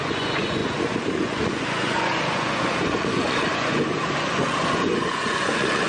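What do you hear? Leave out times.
Busy street traffic dominated by motorbike engines, heard while moving along the road, steady throughout.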